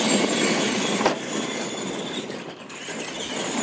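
Electric R/C monster trucks racing flat out on dirt: high-pitched motor and gear whine over tyres scrabbling on loose dirt and gravel, with a sharp knock about a second and a quarter in.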